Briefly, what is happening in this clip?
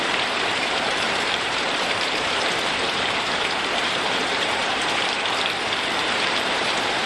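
Heavy rain falling steadily on leaves and trees: a dense, even hiss of drops that holds constant throughout.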